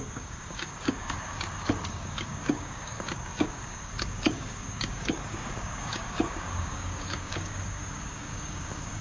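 Hand pump of a 4-ton porta power hydraulic body jack being worked in steady strokes, a sharp click about once a second, as the ram pushes the crushed sheet-metal nose of a VW bus back out. A steady high insect buzz runs underneath.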